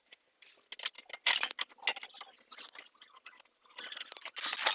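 Scattered light metal clicks and taps of a T-handle socket spanner working the bolts on a Honda CD-70's seat pan, with a busier run of clicks near the end.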